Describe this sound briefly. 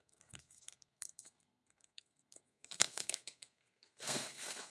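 Plastic cello-pack wrappers of football trading cards crinkling and tearing as they are handled and opened.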